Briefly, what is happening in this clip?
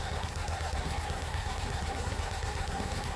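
Victory Vision motorcycle's 106-cubic-inch V-twin idling steadily through an aftermarket premium exhaust.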